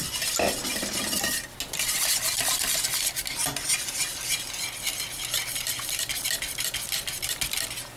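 A wire whisk beating thick cheese sauce in a stainless steel saucepan, working the last of the shredded cheese into the roux-based sauce. It makes a steady run of quick scraping and ticking, with a few sharper knocks of the whisk against the pan.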